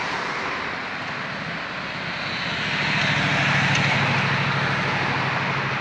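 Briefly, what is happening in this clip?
Sport motorcycle engine revving higher as it pulls away.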